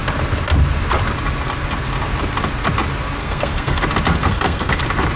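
Hard plastic center-console trim panel of a Porsche Cayman being slid off and handled: scattered light plastic clicks and rattles, with one sharper knock about half a second in.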